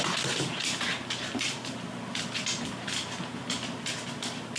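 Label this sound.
dog claws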